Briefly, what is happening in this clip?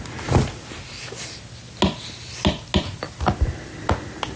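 Stylus tapping on a tablet's glass screen.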